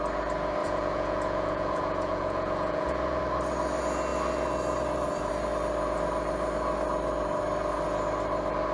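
Small airbrush compressor running with a steady, even hum.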